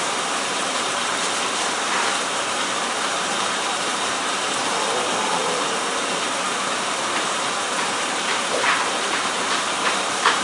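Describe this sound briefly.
Kitchen tap running steadily into a stainless steel sink while it is washed out.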